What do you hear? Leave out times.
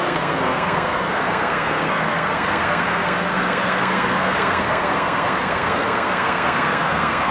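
Lockheed P-3 Orion's four turboprop engines droning on final approach to land, gear down, a steady rushing drone that slowly grows louder.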